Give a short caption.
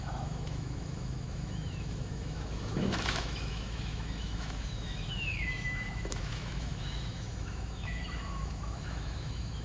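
Outdoor ambience.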